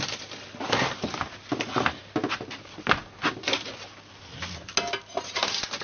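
Old solid copper house wire being twisted and ripped out of its cable sheath by hand: a run of irregular scrapes, crackles and clinks, loudest at the start.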